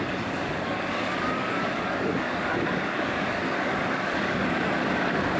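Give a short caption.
Mitsubishi MG400 motor grader's diesel engine running steadily under load as the grader drives its blade through gravel and dirt.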